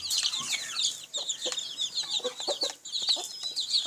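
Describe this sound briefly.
Chicks peeping nonstop in rapid high chirps, with hens clucking in lower, scattered calls underneath.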